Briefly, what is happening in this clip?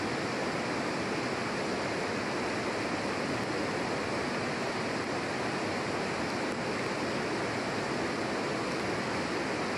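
A rain-swollen mountain river rushing loudly in flood, a steady dense noise of fast water.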